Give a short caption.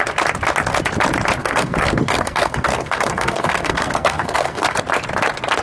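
A crowd applauding, many hands clapping at once without a break.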